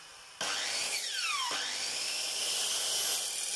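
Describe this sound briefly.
Miter saw with an abrasive-toothed blade cutting notches into an aluminium window profile.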